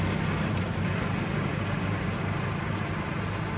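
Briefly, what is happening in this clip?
Steady background noise with a low hum, the kind a distant engine or traffic makes, and a few faint high ticks.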